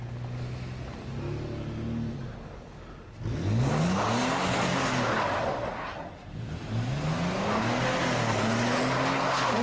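Car engine running at low revs, then revving hard twice, each time rising in pitch for a couple of seconds, as the car spins donuts in snow. A loud rushing noise goes with each rev.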